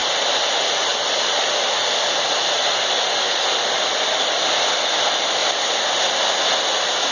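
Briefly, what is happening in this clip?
Oil-fired boiler furnace burning, its oil-gun burner lit: a loud, steady rushing noise that does not change.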